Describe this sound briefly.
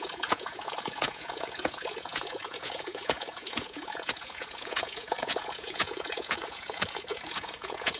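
Water trickling steadily.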